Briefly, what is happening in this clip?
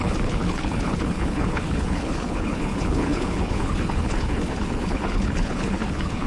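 Mountain bike ridden fast down a dirt singletrack, heard from a handlebar-mounted camera: a continuous rush of wind buffeting the microphone over the tyres on dirt, with scattered sharp rattles and knocks from the bike over bumps.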